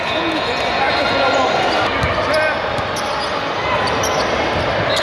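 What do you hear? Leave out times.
Basketball bouncing on a hardwood gym floor during a game, with players and spectators talking over the echo of a large hall.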